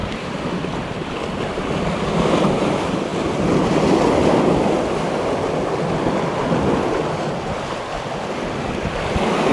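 Sea waves washing and breaking against the boulders of a rock breakwater, swelling louder a few times, with wind on the microphone.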